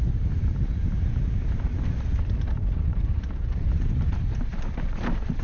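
Wind buffeting the microphone on a fast mountain-bike descent, with the bike's tyres and frame rattling and knocking over rough ground; the knocks come thicker in the second half.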